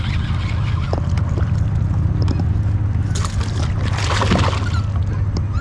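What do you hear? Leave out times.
Steady low wind rumble on the microphone over open water.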